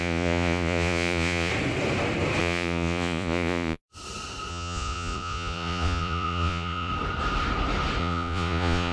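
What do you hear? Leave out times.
New York City Subway trains running through stations, heard in three stretches cut together: the rumble and clatter of steel wheels on rails.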